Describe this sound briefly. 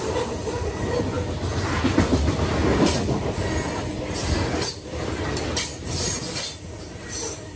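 Covered grain hopper cars of a freight train rushing past at high speed close to the track: steel wheels rumbling over the rails.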